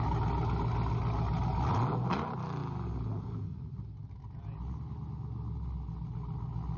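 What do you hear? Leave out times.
LQ4-based 408 cubic-inch stroker V8 with a stage 3 cam, running loud through the Pontiac Trans Am's dual exhaust.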